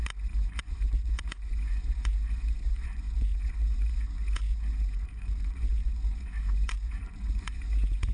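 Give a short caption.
Loud wind buffeting and road rumble on a handlebar-mounted bicycle camera's microphone as the bike rolls over wet pavement, with frequent small rattling knocks from the mount.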